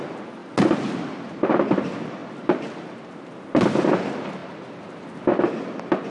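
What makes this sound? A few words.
fireworks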